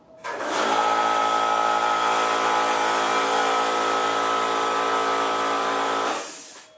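A motor running steadily at one speed for about six seconds, starting and stopping abruptly, with the sound of a power tool or similar electric motor.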